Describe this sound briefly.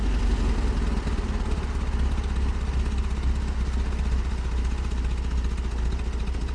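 1964 Volkswagen Type 2 Microbus's air-cooled flat-four engine pulling the bus uphill.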